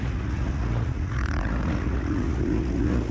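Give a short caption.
Motocross dirt bike engine racing on the track, revving up and falling back again and again through throttle and gear changes. Heavy wind rumble on the microphone runs under it.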